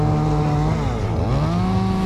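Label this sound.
engine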